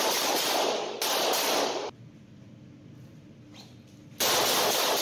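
Revolver fired in quick strings of shots in an indoor concrete-walled range, the shots running together into two long stretches of loud noise: one at the start lasting about two seconds, the other beginning about four seconds in.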